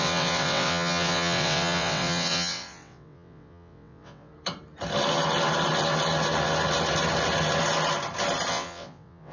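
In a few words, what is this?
cordless ratchet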